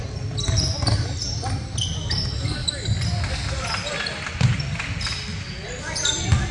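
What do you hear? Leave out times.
Basketball game sound in a gym: a ball bouncing on the hardwood court amid sharp footfall impacts, with voices calling out from players and spectators, all echoing in the large hall.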